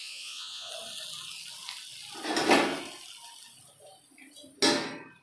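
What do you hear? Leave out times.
Metal spatula scraping and clacking against a metal kadhai as spiced cauliflower and potato pieces are stirred, over a steady sizzle of frying.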